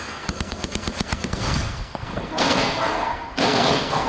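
Airsoft rifle firing a rapid burst, about ten sharp shots a second for roughly a second. About two and a half seconds in, a louder rushing noise with faint voice-like tones follows.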